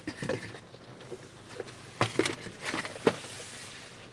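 A cardboard pizza box being handled, with a few sharp knocks and scrapes, the sharpest about three seconds in, over a faint steady hum from the parked car's cabin.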